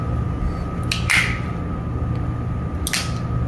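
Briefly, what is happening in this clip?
Sharp metallic clicks from a Smith & Wesson Airweight .38 revolver's action being worked as it is lubricated: about half a dozen at uneven intervals.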